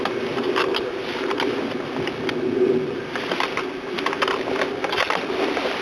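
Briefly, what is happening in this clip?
Handheld camcorder handling noise: scattered sharp clicks and crackles as it is moved through dry scrub, over a faint steady low hum.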